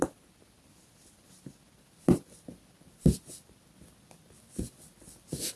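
Silicone pop-it fidget ball, its bubbles pushed through one at a time by a finger: a string of short, sharp pops, the loudest a little way in and twice more about two and three seconds in, with softer pops near the end.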